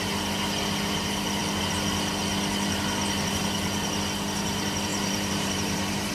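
Steady low electrical hum of running aquarium equipment, with an even hiss underneath.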